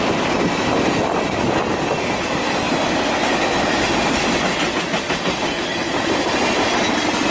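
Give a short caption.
Freight cars of a manifest train rolling past: a steady rumble of steel wheels on the rails.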